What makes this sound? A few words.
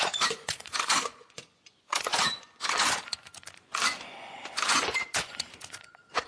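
metal clatter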